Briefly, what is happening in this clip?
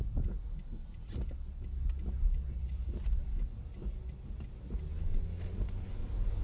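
A car cabin while driving slowly on a wet road: a steady low engine and road rumble, with scattered light ticks and clicks at irregular moments.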